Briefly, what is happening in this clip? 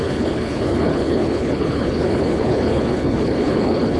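Small motorbike engine running steadily under way, with wind rushing over the microphone.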